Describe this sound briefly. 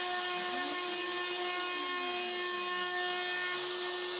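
Carbide 3D router spindle on a Shapeoko CNC machine running at full speed with a steady high whine, its bit milling parts out of an acrylic sheet.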